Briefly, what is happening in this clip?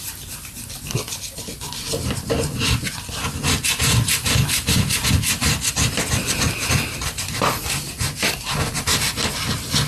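Scratch-off lottery tickets being scratched with the edge of a plastic card, the silver coating scraped off in rapid back-and-forth strokes.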